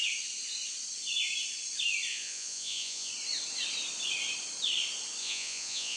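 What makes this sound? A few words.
crickets and birds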